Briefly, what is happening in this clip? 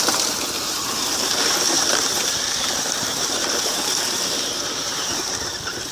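Electric RC rally car's brushless motor running with a high whine, over the gritty hiss of its tyres sliding and spraying loose dirt.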